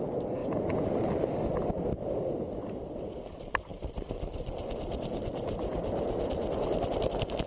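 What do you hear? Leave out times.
Wind rushing over a camera microphone on a paraglider in flight: a loud, steady low rumble of buffeting air that dips briefly and picks up again, with a few light clicks.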